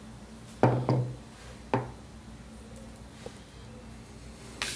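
Three dull knocks of kitchenware being set down or handled on a kitchen counter, two close together about a second in and a third about a second later, then a short scrape near the end.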